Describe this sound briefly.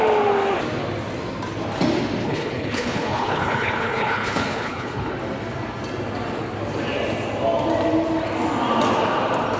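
Badminton rackets hitting a shuttlecock during a doubles rally, sharp pops at uneven intervals. Voices talk and call out, with the reverberation of a large sports hall.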